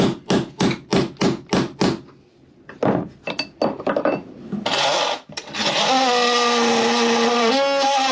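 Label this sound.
hammer and multi-tool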